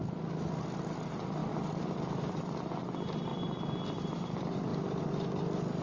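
A motor vehicle engine running steadily under a constant rushing noise, with a low hum that holds an even pitch.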